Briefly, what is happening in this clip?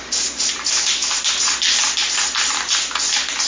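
Crumpled newspaper crackling and rustling.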